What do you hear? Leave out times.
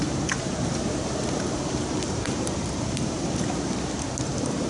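Wood campfire burning, with scattered sharp pops and crackles over a steady hiss.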